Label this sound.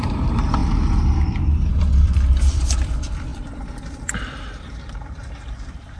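vehicle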